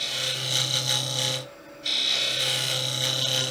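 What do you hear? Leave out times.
Wood lathe running up to speed.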